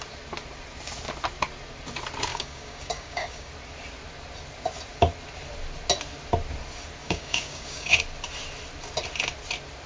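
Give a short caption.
Hands mixing and kneading a crumbly coconut and milk-powder dough in a stainless steel bowl, with irregular taps and clinks against the metal.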